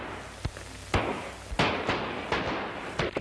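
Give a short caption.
Gunfire in a shootout.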